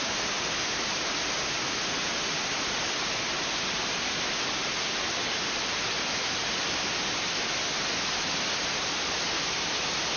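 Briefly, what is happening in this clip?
Loud, steady rush of a mountain stream's whitewater tumbling over rocks, close to the microphone.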